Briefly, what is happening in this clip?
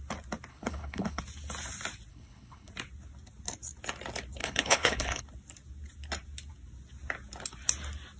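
Ballpoint pen scratching on lined paper, and paper sheets rustling and crinkling as they are handled, with a few sharp taps.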